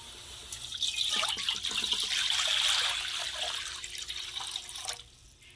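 Water poured into an empty metal wok, splashing and pattering against the pan. It builds to its loudest midway and stops about four and a half seconds in.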